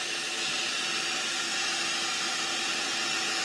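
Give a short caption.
Cheap hot-air heat gun running on its maximum setting.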